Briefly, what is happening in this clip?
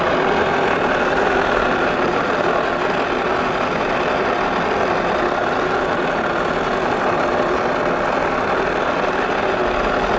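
WPL C24 RC truck's electric motor and gearbox running with a steady whine as it drives on dirt.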